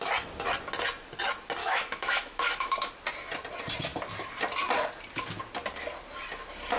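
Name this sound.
spoon and pot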